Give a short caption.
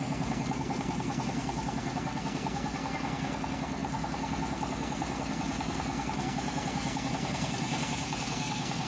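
Homemade bandsaw sawmill running under its engine, the blade cutting lengthwise through an old teak log. It runs steadily.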